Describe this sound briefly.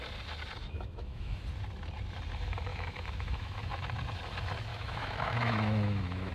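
Metal bull float on a long handle being pushed and pulled over freshly poured wet concrete.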